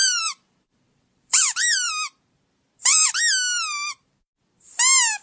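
Four short, high-pitched squeaks, about a second and a half apart. Each one swoops up and then down in pitch, and the last is the shortest.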